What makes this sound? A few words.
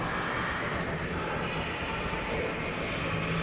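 plastic wrappers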